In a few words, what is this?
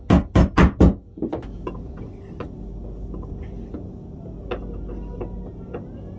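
mallet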